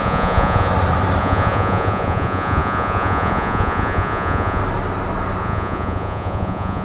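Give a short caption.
Vehicle traffic.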